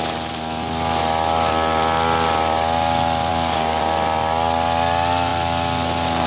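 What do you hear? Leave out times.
Backpack brush cutter's small petrol engine running at high speed while its string-trimmer head cuts grass. The engine note wavers a little as the throttle and load change.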